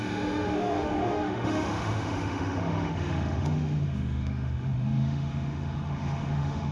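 Dirt-track race car engine running at speed around a dirt oval. Its note drops about two and a half seconds in and then holds lower and steady.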